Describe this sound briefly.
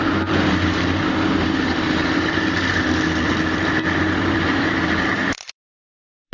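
Caterpillar 385BL ME excavator's diesel engine running steadily under work.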